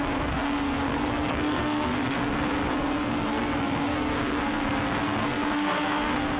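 OVERMAX X-Bee Drone 8.0 quadcopter's motors and propellers buzzing in flight, picked up by its own onboard camera: a loud, steady hum whose pitch wavers slightly as the motors adjust. Wind rumbles on the microphone underneath.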